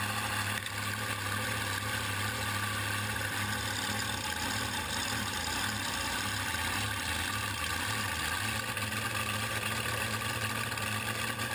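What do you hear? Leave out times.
Supercharged alcohol-burning 540ci V8 of a flatbottom drag boat running steadily at low speed, heard from the cockpit.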